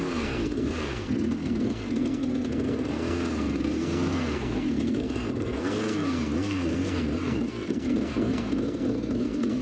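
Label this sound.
motorcycle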